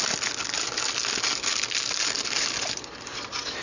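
Clear plastic wrapping being pulled off a 2.5-inch IDE SSD and crumpled in the hands: dense crinkling that eases off about three seconds in.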